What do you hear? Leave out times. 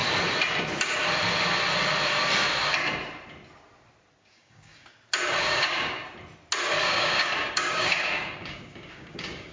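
Hammer blows on torch-heated steel plates of a welded steel sculpture, bending them into place: a series of sharp strikes that ring and die away.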